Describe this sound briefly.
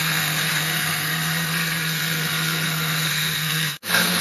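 Cordless Ryobi oscillating multi-tool plunge-cutting through a plywood wall, a loud steady drone with a constant low hum.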